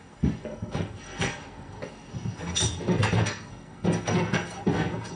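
Fridge-freezer door and food containers being handled as groceries are packed in: irregular clunks and knocks, with a brief clinking rattle about two and a half seconds in.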